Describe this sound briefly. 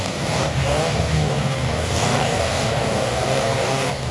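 Several compact demolition derby cars' engines revving hard and constantly, pitch rising and falling as they accelerate and push. Occasional sharp bangs of metal impacts come through.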